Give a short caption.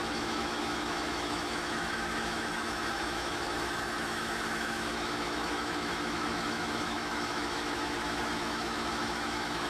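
Harbor Freight 1x30 belt sander running steadily while the steel broadhead on an arrow is held against the moving belt, grinding the edge until a burr forms.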